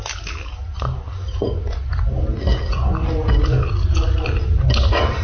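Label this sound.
chewing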